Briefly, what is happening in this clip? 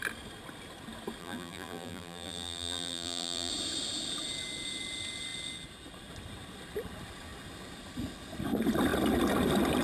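Scuba diver breathing through a regulator underwater: a hissing inhale.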